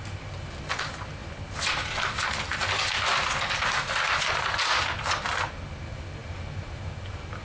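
A folded sheet of paper being opened out by hand: a few short rustles, then a run of crisp crinkling and crackling that stops about five and a half seconds in.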